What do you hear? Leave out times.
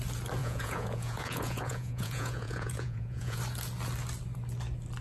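Handling noise of a picture book: pages and flaps rustling and tapping with scattered light clicks, over a steady low hum.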